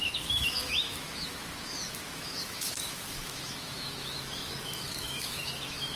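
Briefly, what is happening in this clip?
Birds singing, many quick overlapping chirps and trills, with a faint steady low hum beneath them for a while.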